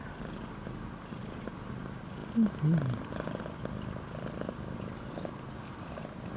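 Domestic cat purring steadily, up close, while being stroked. About two and a half seconds in, two short low vocal sounds stand out briefly above the purr.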